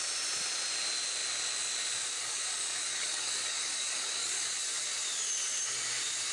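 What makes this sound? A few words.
circular saw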